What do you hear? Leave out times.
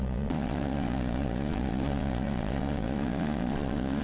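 TYM 574 compact tractor's diesel engine running steadily under load while pulling a 10-wheel V hay rake through cut hay.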